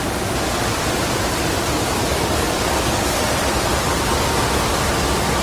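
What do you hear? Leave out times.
Raw river water churning in a water treatment plant's rapid mix chamber, stirred by a central mixer as activated carbon and alum are mixed in: a loud, steady rushing noise.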